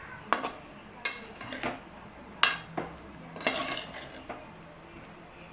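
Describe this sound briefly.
A steel spoon stirring chilli chicken in a metal pot: irregular scrapes and clinks of the spoon against the pot.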